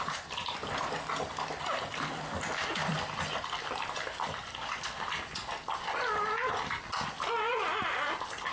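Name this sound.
puppy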